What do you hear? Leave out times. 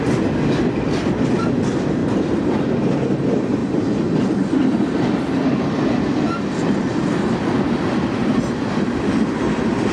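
Freight train cars rolling past close by: a loud, steady rumble of steel wheels on the rails with irregular clicks and clacks as the tank cars and hoppers go by.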